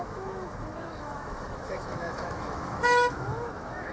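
A single short horn toot about three seconds in, over shouting voices of players and spectators across the field.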